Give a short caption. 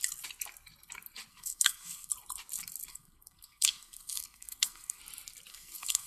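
A person chewing and biting mouthfuls of chicken kottu roti close to the microphone: wet mouth clicks and crackles that come irregularly, with short pauses between bites.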